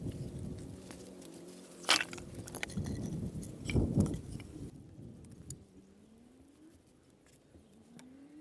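Pieces of cut firewood knocking and clattering against each other as they are handled and set down, a loose run of woody clunks, the loudest a little over one and a half seconds in.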